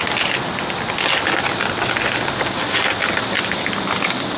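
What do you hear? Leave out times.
Plastic packaging of a pack of soft-plastic fishing baits crinkling and crackling in the hands, in irregular bursts.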